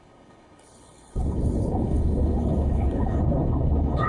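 A loud, steady low rumbling noise that cuts in suddenly about one and a half seconds in, after near quiet, and holds on evenly.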